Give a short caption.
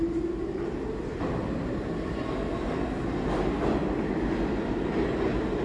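R46 subway train accelerating along the track.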